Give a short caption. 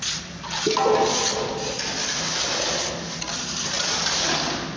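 Wet cement plaster being rubbed and scraped onto the brick walls of a small sewer pit by hand, in short, irregular strokes.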